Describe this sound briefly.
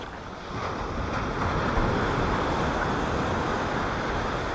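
Ocean surf breaking and washing up the sand, swelling and easing several times, with wind buffeting the microphone.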